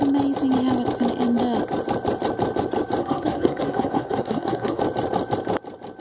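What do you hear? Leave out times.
Baby Lock Ellure Plus embroidery machine stitching steadily at speed: a fast, even needle rhythm with a steady whine.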